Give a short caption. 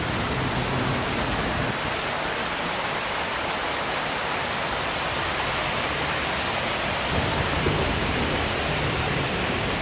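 Water from a rock waterfall feature splashing steadily into its pool, a continuous even rush.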